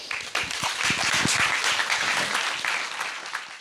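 Audience applauding, a dense patter of many hands clapping, fading out toward the end.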